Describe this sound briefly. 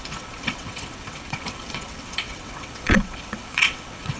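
Underwater reef crackle picked up through a GoPro housing: a steady fizz of small irregular clicks and snaps.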